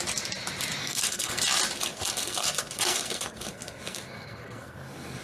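Foil wrapper of a 2019 Topps Holiday baseball card pack crinkling as it is torn open by hand, a string of crackles that stops about three and a half seconds in.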